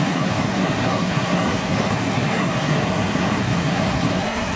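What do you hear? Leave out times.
Burning well blowout: a steady rushing rumble of the fire jet.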